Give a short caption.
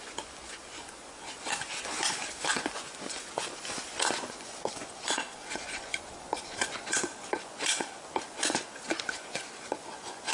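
Irregular sharp knocks and clicks of wooden sticks being worked and fitted against a portable wood stove's leg supports.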